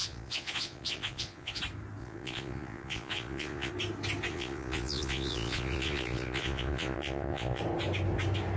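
A motorboat engine's low, steady hum growing gradually louder as it approaches across the lake, with scattered sharp clicks and ticks over it.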